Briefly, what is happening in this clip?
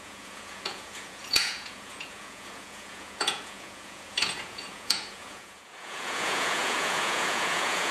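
Steel dies and tool parts clink as they are set into a blacksmith's guillotine tool on the anvil, a scatter of sharp metallic clicks.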